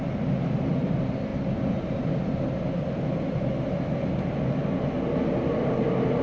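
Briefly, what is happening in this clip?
Tokyo Metro 9000 series subway car running, heard from inside the car: a steady rumble of wheels and traction motors in the tunnel.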